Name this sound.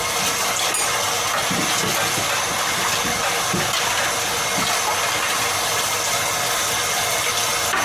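kitchen tap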